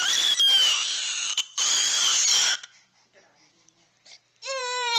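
Baby shrieking loudly: two long high-pitched shrieks in the first half, then a pitched wail that falls slightly near the end.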